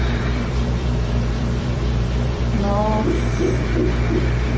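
Ultrasound machine's Doppler audio playing the heartbeat of an eight-week embryo: a steady pulsing whoosh over a low hum. Faint voices are heard about three seconds in.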